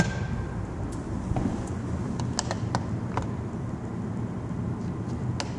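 A wall toggle switch that powers the dishwasher clicks on once, sharply, a moment in. Fainter scattered clicks and taps follow over a low steady hum.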